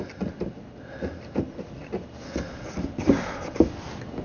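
Hobby knife's chisel blade scraping and chipping set, foamed-out Gorilla Glue off a wooden block: a run of short, irregular scrapes and clicks, with a brief burst of quicker scraping about three seconds in.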